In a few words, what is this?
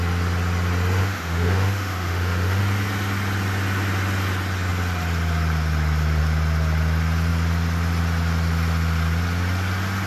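diesel engine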